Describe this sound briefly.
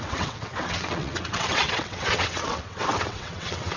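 Hydraulic excavator's engine running while its arm rips and crushes the corrugated metal of a Quonset hut, with repeated crashing, crumpling and scraping of sheet metal and debris.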